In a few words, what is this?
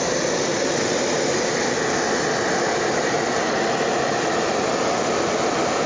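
balloon burner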